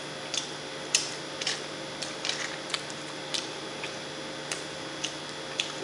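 Close-miked eating sounds from chewing French fries: about a dozen short, wet mouth clicks and smacks at irregular intervals, over a faint steady hum.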